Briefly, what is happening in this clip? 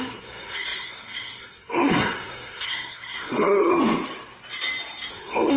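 A man breathing out hard with a short grunt that falls in pitch on each rep of a cable exercise.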